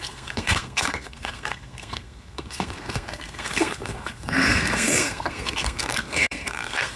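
Small cardboard advent-calendar box being handled and pried at: scattered light clicks, taps and scraping of card, with a denser rustle about four and a half seconds in.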